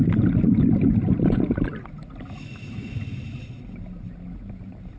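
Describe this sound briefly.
Scuba diver breathing through an open-circuit regulator.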